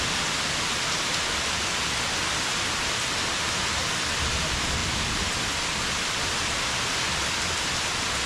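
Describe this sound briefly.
Steady heavy rain falling.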